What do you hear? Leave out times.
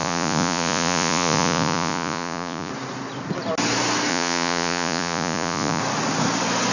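Steady low hum of an idling truck engine over city street traffic.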